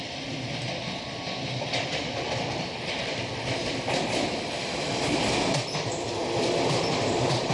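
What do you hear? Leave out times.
Keisei AE-class Skyliner electric train passing through a station without stopping.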